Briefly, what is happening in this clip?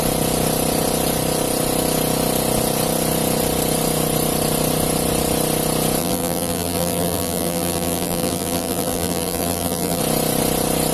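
Outrigger fishing boat's engine running steadily at an even, unchanging speed.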